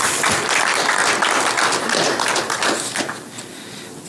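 Audience applauding, with scattered clapping that dies away about three seconds in.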